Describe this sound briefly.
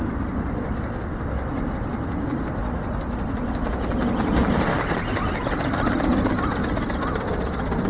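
Electric RC ornithopter's geared brushless motor whirring and its wings flapping as it flies overhead, growing louder a few times as it passes near. Wind and rain noise sit under it on the microphone.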